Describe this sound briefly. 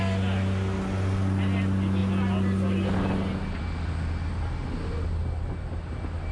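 Propeller engine drone of a skydiving jump plane heard inside the cabin: a loud steady low hum with an overtone.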